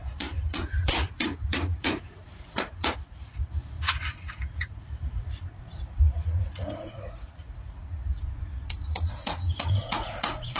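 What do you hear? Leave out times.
Farrier's hammer tapping horseshoe nails into a horse's hoof.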